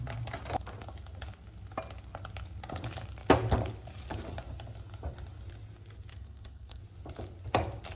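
A spatula scraping and scooping scrambled egg around a stainless steel kadhai and onto a steel plate, with scattered scrapes and light clicks. Two sharp metal knocks stand out, one a little before halfway and one near the end.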